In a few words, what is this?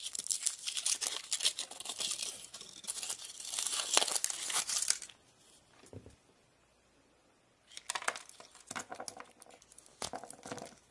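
foil wrapper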